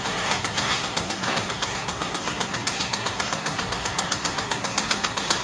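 A machine running steadily: a low hum with a fast, even pulsing.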